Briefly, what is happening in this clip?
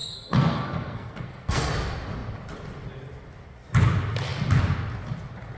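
A basketball bouncing on a hardwood gym floor.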